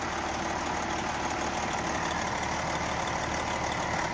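Scania V8 diesel engine with a mechanical injection pump, idling steadily and running normally.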